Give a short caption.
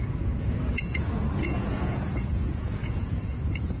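Light metallic clicks and clinks at irregular intervals.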